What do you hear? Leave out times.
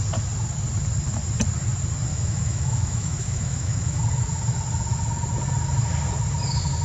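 Forest ambience: a steady high-pitched insect drone, with a few short bird chirps and a steady low rumble underneath.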